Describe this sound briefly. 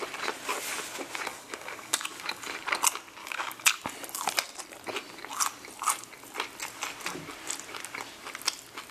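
Close-up crunching and chewing, with many quick, irregular bites, as a person eats crispy sauced Korean-style bone-in chicken wings.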